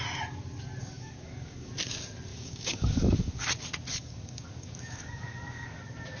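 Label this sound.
rooster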